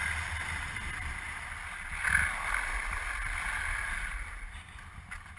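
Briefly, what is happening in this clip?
Steady hiss of a snowkiter sliding across snow-covered lake ice, with wind rumbling on the action camera's microphone.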